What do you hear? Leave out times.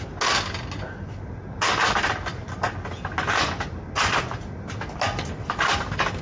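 About ten sharp knocks at uneven intervals, from hard plastic work on a PVC overflow pipe and its fitting at a water tank.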